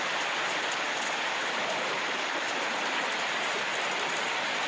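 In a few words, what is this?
rain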